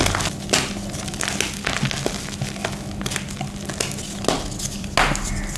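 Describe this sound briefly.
Hands squeezing and crumbling reformed blocks of dyed powder (Holi colour and gym chalk). Dry crunchy crackles and snaps come in quick, irregular succession over a soft powdery hiss, with a faint steady hum underneath.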